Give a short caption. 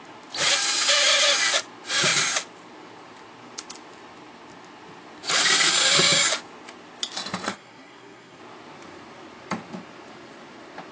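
Small metal parts and screws clicking and clattering as a car stereo is taken apart by hand.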